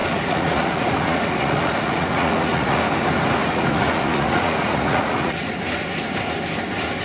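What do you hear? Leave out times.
Water-powered grist mill machinery running: a flat belt turning a large wooden pulley amid steady, dense clattering and rattling of the mill's works.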